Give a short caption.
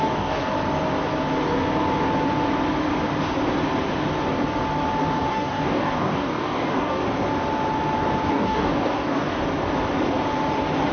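Seibu New 101 series resistance-control electric train running, heard from inside the passenger car.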